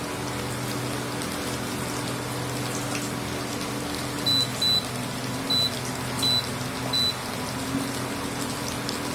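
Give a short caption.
Battered ivy gourd pieces deep-frying in hot oil in an iron kadai: a steady sizzle, over a low steady hum from the induction cooktop.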